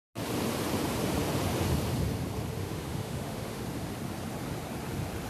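Waterfall cascading over rocks: a loud, steady rush of falling water with a heavy low rumble, starting abruptly about half a second in.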